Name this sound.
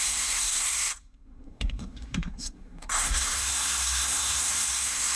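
power driver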